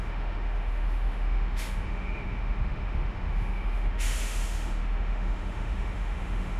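Class 387 Electrostar electric train standing at the platform with a steady low hum. A short hiss of air comes about one and a half seconds in, and a longer, louder hiss of air about four seconds in, as from its air brakes.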